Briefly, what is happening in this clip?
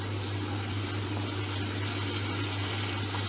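Minced beef in a taco spice and water sauce simmering and sizzling in a frying pan as it is stirred with a wooden spoon, with a few light scrapes. A steady low hum runs underneath.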